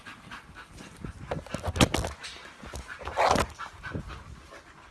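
A dog breathing and panting close by, with scattered clicks and knocks. There is one sharp knock about two seconds in and a short breathy burst about a second and a half later.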